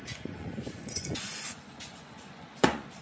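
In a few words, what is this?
wrench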